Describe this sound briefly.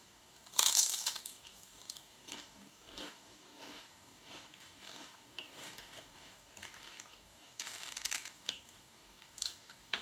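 Lay's potato chips being bitten and chewed: a handful of loud crisp crunches as new bites are taken, with softer crackly chewing in between.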